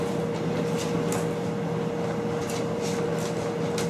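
A steady mechanical hum fills the room, with faint scattered clicks and taps from puppies playing on a plastic sit-and-spin toy.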